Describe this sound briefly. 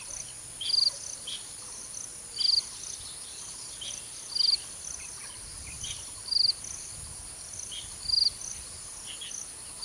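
Insect chorus.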